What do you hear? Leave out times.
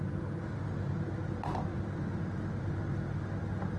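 A steady low mechanical hum.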